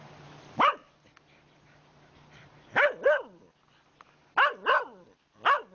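A dog barking in play: six short barks, the middle four in quick pairs.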